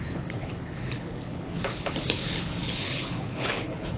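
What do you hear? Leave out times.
Close-miked mouth sounds of a man chewing a mouthful of fried rice taken by hand, with wet smacks and sharp clicks.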